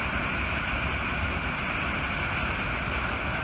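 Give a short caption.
Heavy steady rush of water jetting under pressure from the Button Rock Dam reservoir outlet and crashing into the St. Vrain River.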